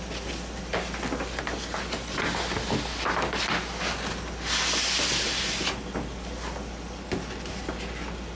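Large manila paper envelope being handled and opened: paper rustling and crinkling, with a few sharp crackles and a longer sliding rustle about halfway through.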